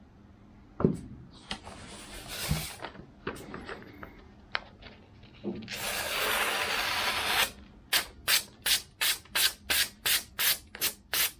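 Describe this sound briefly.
Freshly sharpened kitchen knife slicing through a hand-held glossy magazine page in a paper-cutting sharpness test.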